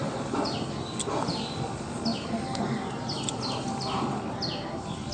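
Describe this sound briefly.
A bird calling over and over, faintly.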